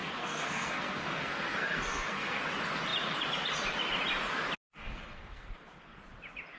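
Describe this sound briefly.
Outdoor bush ambience.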